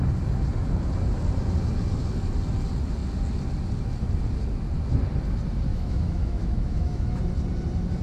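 Steady rumble of city street traffic, with wind buffeting the microphone.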